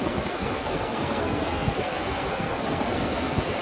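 Ocean surf breaking and washing up the beach, a steady rushing noise, with wind on the microphone.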